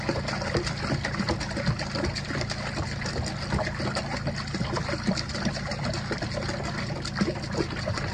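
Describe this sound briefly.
Water pouring steadily from a large plastic jug into a tub.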